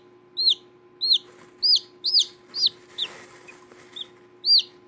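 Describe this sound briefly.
Newly hatched chicken chick peeping over and over.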